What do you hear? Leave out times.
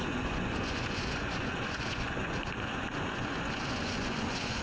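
Silenzio 45 electric scooter riding along a gravel track: wind buffeting the microphone and tyres rumbling on the gravel, with a faint steady hum underneath.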